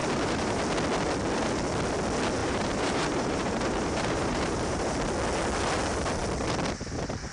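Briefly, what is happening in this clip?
Heavy wind blasting across a camera microphone on a Can-Am Spyder riding at road speed, with road and engine rumble underneath.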